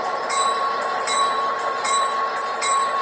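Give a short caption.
Model diesel locomotive engine sound from a small onboard speaker, a steady drone.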